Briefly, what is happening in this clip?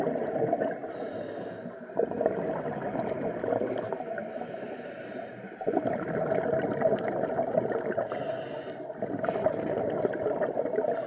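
Scuba diver breathing through a regulator underwater.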